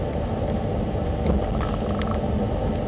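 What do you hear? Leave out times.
Car driving along a road: a steady rumble of engine and tyre noise, with scattered faint ticks and rattles.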